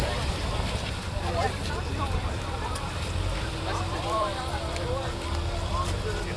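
Chevrolet Corvette's V8 running at low speed as the car drives slowly away, a steady low rumble under crowd chatter.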